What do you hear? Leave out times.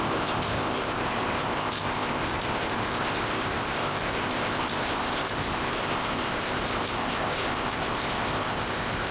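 Steady rain falling, an even hiss with scattered sharp ticks of single drops.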